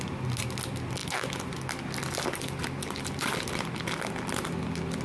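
Foil trading-card pack wrapper crinkling and tearing as it is peeled open by hand: a run of irregular sharp crackles, loudest about one and three seconds in.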